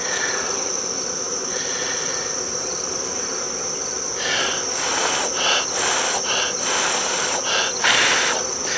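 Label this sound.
insects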